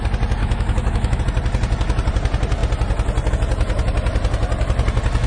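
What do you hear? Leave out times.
Toy tractor running with a steady, rapid mechanical clatter.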